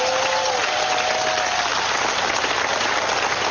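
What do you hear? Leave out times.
Large crowd applauding steadily.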